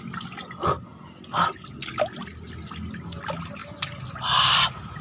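Shallow water running and trickling in a small irrigation channel, with drips and short splashes from a tilapia lifted out of it by hand. A louder splash comes about four and a half seconds in.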